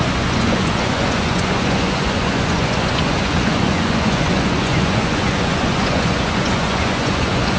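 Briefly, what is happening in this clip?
Steady rain, an even hiss with scattered drops ticking.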